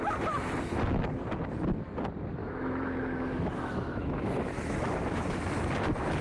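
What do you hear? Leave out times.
Off-road vehicle's engine running steadily while riding on a dirt track, with heavy wind and road noise on the phone's microphone.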